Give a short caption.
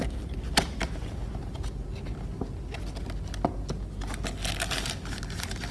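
Unboxing handling noise.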